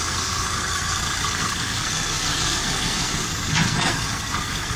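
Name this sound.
motorhome engine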